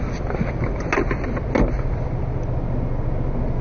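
Two sharp clicks inside a car's cabin, about two-thirds of a second apart, the second louder, over a faint steady low hum.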